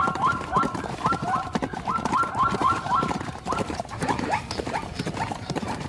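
An animal giving runs of short, high, repeated calls, about four to five a second, with thuds underneath.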